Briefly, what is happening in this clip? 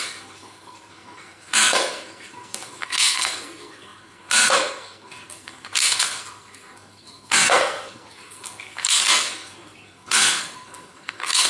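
Airsoft pistol being fired over and over.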